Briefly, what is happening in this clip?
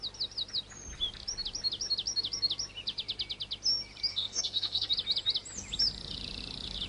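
Birds singing outdoors: a string of quick, high chirps and fast trills, many notes sliding down in pitch.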